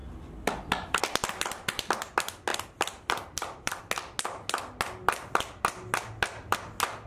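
Hands clapping in a steady rhythm, about four claps a second. A child's voice starts just as the clapping ends.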